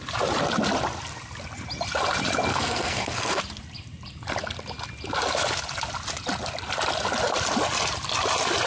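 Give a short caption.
Shallow muddy water sloshing and splashing in irregular bursts as hands grope through the mud for fish.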